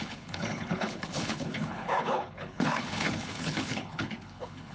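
A loader's bucket pushing through a wooden shed wall: boards and framing cracking and splintering in a run of sharp snaps, with one loud crack a little before three seconds in. The loader's engine runs underneath.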